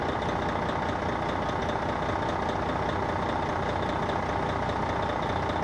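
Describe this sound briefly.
A 2002 MCI D4000 coach's Detroit Diesel Series 60 engine running under way, heard from the rear of the bus.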